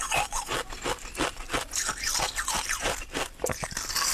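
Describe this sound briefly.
Thin sheet of ice being bitten and chewed, a steady stream of sharp crunches and crackles as the ice snaps into shards.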